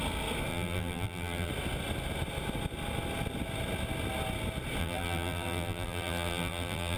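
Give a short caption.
Yamaha XT1200Z Super Ténéré's 1200 cc parallel-twin engine running under way, heard from the bike itself, its pitch wavering up and down through the bends, over a steady rush of wind and road noise.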